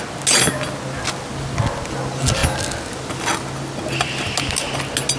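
A flat steel roof bar prying under an asphalt shingle to work a roofing nail loose: scraping and metallic clicking, with a sharp scrape about half a second in and a quick run of clicks near the end.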